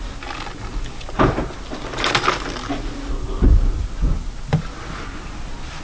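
Someone moving about a small cellar room: a few scattered rustles and light knocks, with a dull thump about three and a half seconds in.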